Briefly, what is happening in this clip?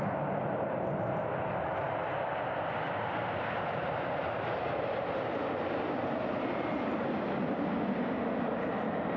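McDonnell Douglas MD-11 freighter's three jet engines at takeoff power.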